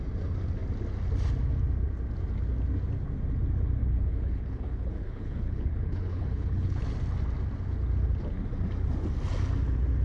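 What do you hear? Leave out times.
Wind buffeting the microphone with a steady low rumble over the wash of open-sea waves.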